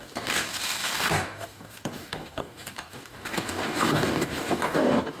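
Cardboard boxes scraping and knocking together as a boxed router is pulled up out of a shipping carton, with brown packing paper rustling. A string of short scrapes and thumps, with no steady sound.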